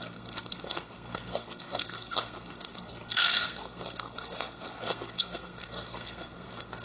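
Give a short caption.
Close-miked eating by hand: chewing and biting crisp fried food. Soft chewing clicks run throughout.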